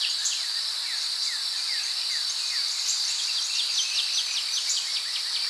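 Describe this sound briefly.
Outdoor ambience: a steady high-pitched drone of insects.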